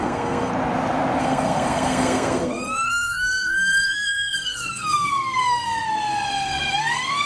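Road noise of a vehicle passing. About two and a half seconds in it cuts abruptly to an ambulance response car's wail siren, which rises slowly, falls over a couple of seconds, and starts rising again near the end.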